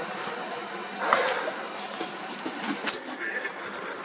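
Night-time outdoor ambience: a steady, high chirring of crickets over a soft hiss, with a few small clicks, the sharpest about three seconds in.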